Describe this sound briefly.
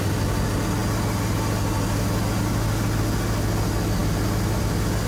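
Supercharged 408 cubic-inch stroker V8 running steadily at a fast idle of about 2,000 rpm, on its first start-up after being installed in the car.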